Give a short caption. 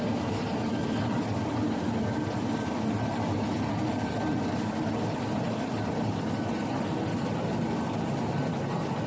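1000 mm high-speed flexographic printing press running: a steady, dense mechanical drone of rollers and drives with a faint steady whine.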